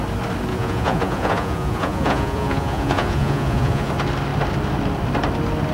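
Raindrops tapping irregularly against a window during a thunderstorm, sharp scattered ticks over a steady hiss of rain.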